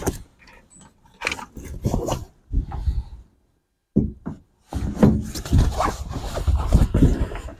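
Canvas tent fabric rustling and being shifted about while tent poles are handled and fitted, in irregular bursts with a couple of short breaks just before the middle.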